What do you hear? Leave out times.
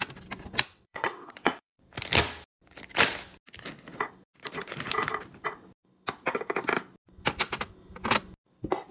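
Food packaging and clear plastic storage bins being handled: plastic bags crinkling, and many quick taps and clacks as bags, pouches and packages are set into the bins.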